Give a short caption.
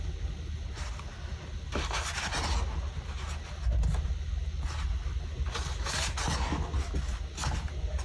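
Paper pages of a photo book being turned by hand.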